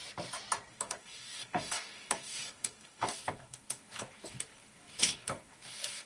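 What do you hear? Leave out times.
A brass cleaning rod with a bore mop wrapped in oil-soaked paper-towel strips is worked back and forth inside the steel compression tube of a Crosman spring-piston air rifle. It makes repeated scraping and rubbing strokes, with many small clicks and knocks as the rod meets the tube and is twisted.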